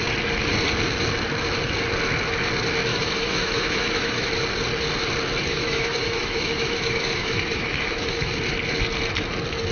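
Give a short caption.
H0m model train running, picked up close by a small camera riding on a wagon: the steady whir of the locomotive's electric motor and gearing, with an occasional faint click of the wheels on the track.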